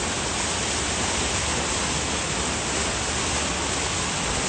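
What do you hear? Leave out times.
Steady rush of churning water running through a river rapids ride's channel.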